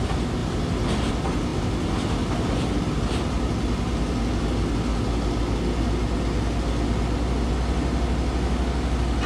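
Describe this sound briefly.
WoodMizer LT35 band sawmill's engine running steadily.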